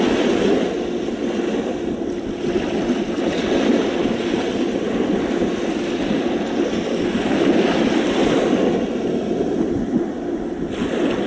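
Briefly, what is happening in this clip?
Surf washing onto a sand beach.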